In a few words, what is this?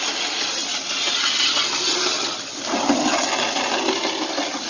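pressure washer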